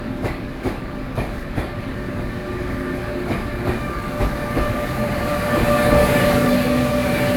Taoyuan Station, Taoyuan City - soundwalk
From the lobby to the station platform, Sony PCM D50 + Soundman OKM II